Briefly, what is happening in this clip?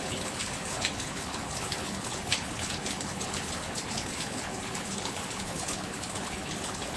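Heavy rain pouring onto concrete paving and bare ground: a dense, steady hiss of splashing drops, full of tiny individual drop impacts.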